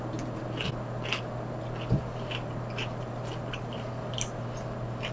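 A person chewing food close to the microphone, with scattered faint clicks from the mouth and a single soft thump about one and a half seconds in.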